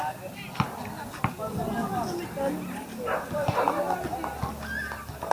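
Street ambience of people's voices talking in the background, broken by a few sharp knocks, with a low steady hum coming in near the end.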